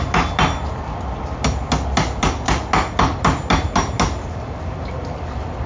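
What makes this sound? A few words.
hammer and anvil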